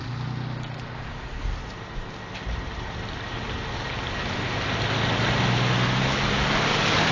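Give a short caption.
An off-road 4x4's engine running under load.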